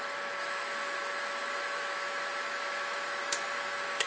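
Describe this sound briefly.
Electric heat gun blowing hot air onto the breaker's bimetallic strip: a steady motor whine with rushing air.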